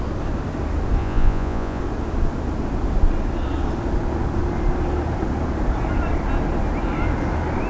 Berlin: Vermessungspunkt Maybachufer / Bürknerstraße - Klangvermessung Kreuzkölln ::: 20.03.2011 ::: 04:31
Berlin, Germany